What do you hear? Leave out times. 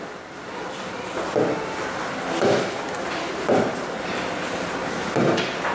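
Five sharp knocks at uneven intervals over a steady room background.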